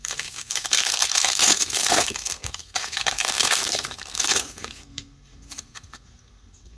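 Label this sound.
foil wrapper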